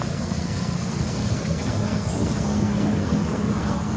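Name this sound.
vehicle engine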